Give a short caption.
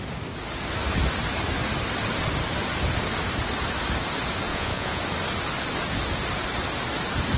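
Waterfalls rushing, a steady wash of falling water.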